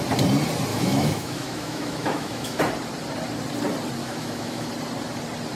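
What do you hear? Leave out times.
PVC pipes knocking against each other and against hard surfaces as they are handled.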